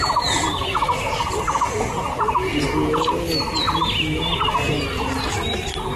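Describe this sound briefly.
Birds calling.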